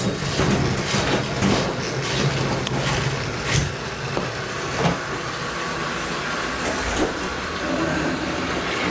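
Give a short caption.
Water running into a laundry tub drain.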